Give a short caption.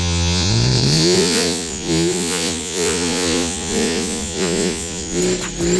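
Pickup truck doing a burnout.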